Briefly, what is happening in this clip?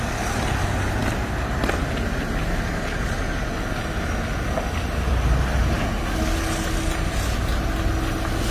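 Sleeper coach bus engine running as the bus pulls slowly out of a yard.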